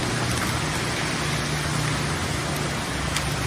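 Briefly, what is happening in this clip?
Steady rush of swollen, fast-flowing floodwater in a creek, under a low, constant rumble of road traffic.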